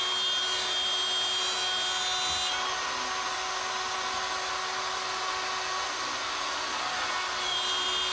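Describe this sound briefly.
Router on a CNC ornamental mill, fitted with a two-flute straight cutter, running steadily and milling a groove in a wooden leg blank.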